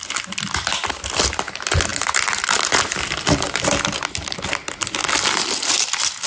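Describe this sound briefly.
Clear plastic bag of small Lego bricks being cut open with scissors and crinkled in the hands, in irregular crackling spells.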